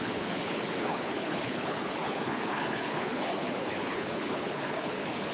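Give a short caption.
A steady, even rushing noise that holds the same level throughout.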